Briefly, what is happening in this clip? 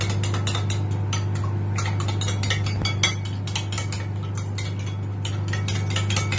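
Metal spoon beating eggs and vanilla in a ceramic bowl: rapid, continuous clinking and scraping of the spoon against the bowl, over a steady low hum.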